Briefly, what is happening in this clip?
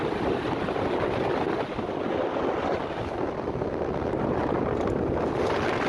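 Wind rushing over the microphone and road noise from a moving car, with a Lamborghini Huracán's V10 running close by. The sound swells louder several times.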